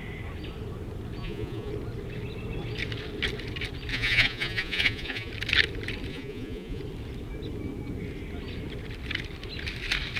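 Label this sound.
nest rustling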